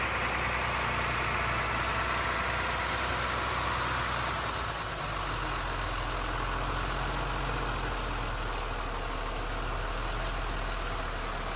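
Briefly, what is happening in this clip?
Mercedes-Benz Zetros 4x4 truck's six-cylinder diesel engine pulling steadily under load as the truck climbs a steep test-track slope.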